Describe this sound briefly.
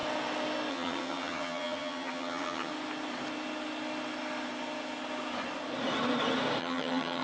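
ROBO R1 3D printer laying down the first layer of an ABS print, its motors whining in held tones that step up and down in pitch as the print head moves.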